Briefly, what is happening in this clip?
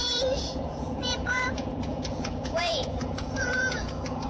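High-pitched children's voices in short unintelligible snatches over the steady drone of a car's engine and tyres at highway speed, heard from inside the cabin.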